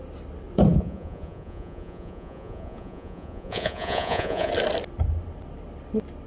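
Handling noises: a sharp knock about half a second in, then about a second and a half of rustling rattle near the middle, ending in a dull thump, with a few small ticks after.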